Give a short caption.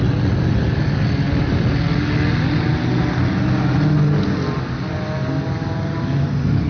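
Several four-cylinder enduro race cars running laps on a dirt oval. Their engine notes overlap, rising as they accelerate and falling off into the turns as the cars pass by.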